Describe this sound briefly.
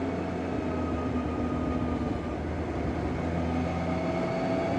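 Kawasaki Z H2 SE's supercharged inline-four engine running at low road speed, its pitch sliding down and back up several times as the rider eases off and rolls on the throttle.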